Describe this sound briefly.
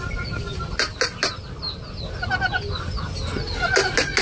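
A courting pair of Indian ringneck parakeets calling.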